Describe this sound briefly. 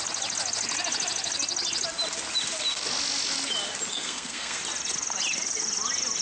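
Horse's hooves falling on soft arena sand at a walk: faint, irregular ticks and thuds, with a few short high bird chirps.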